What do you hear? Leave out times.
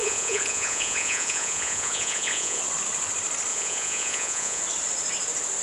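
A steady, high-pitched insect chorus, with scattered short bird chirps and a few brief low calls over it.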